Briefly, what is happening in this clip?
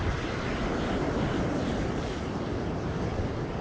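Rough sea surf breaking and churning against rocks, steady throughout, with strong wind buffeting the microphone.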